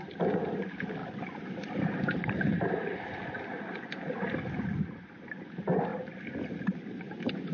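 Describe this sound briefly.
Muffled water noise heard through a camera held underwater: water churning and bubbles, with scattered clicks and knocks throughout.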